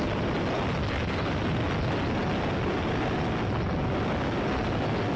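Loud, continuous, overloaded rumbling noise, with a faint steady siren tone underneath.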